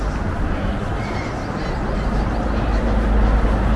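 Outdoor street ambience: a low steady rumble with a distant vehicle's engine hum that grows slightly louder near the end, and a few faint bird calls.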